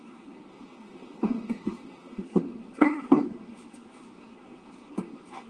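Chrome-plated steel tubes of a children's trike frame clinking and knocking against each other as they are handled and fitted: a handful of separate metallic knocks, most of them clustered around the middle, two of them the loudest.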